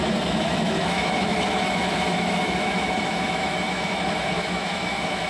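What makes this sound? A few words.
blender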